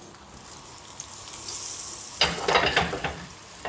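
Hot oil sizzling in a frying pan as breadcrumbed lasagna toppers go into it, with a louder spell of crackling sizzle about two and a half seconds in.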